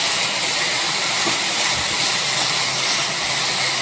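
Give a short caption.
Grated coconut, sugar and milk mixture sizzling with a steady hiss in a pan as it cooks down into burfi, stirred with a wooden spatula.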